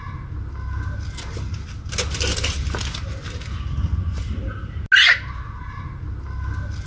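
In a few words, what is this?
chicken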